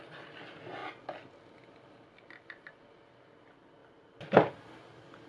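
Silicone spatula folding cake batter in a mixing bowl, with soft scraping and rubbing against the bowl and a few light ticks. One sharp knock a little before four and a half seconds in is the loudest sound.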